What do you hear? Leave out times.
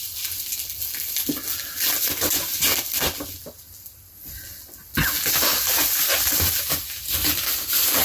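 Bubble wrap crinkling and crackling as it is unwrapped by hand from a small boxed figure, with sharp crackles throughout.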